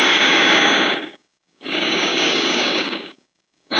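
A woman's deep breathing: a long, louder breath fading out about a second in, then a second, quieter breath, with dead silence between them.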